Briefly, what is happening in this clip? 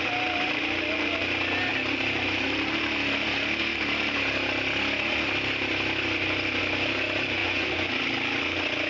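Small motorcycle engine running steadily under way, its pitch holding level, with road and wind noise.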